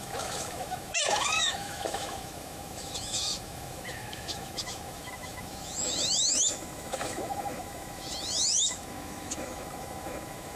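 Wood ducks calling from the water: one loud, sharp squeal that slides downward about a second in, a short wavering call a couple of seconds later, then two quick runs of thin rising whistles around six and eight and a half seconds in.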